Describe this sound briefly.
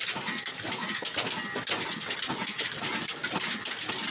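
Old 22 hp desi diesel engine running steadily, its fast, even mechanical clatter unchanged throughout.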